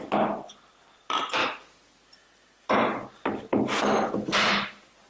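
A steel rule and combination square set down and slid into position on a plywood board, clattering and scraping in four or five short bursts over the first five seconds, then a few faint taps.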